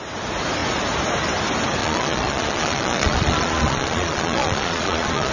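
Floodwater rushing down a swollen, muddy river as a steady, even noise, with wind buffeting the microphone in low gusts in the second half.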